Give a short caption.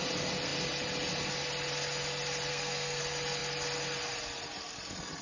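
A homemade small jet engine starting.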